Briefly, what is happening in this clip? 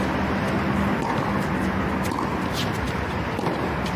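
Tennis rally.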